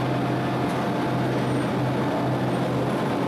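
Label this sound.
forging hammer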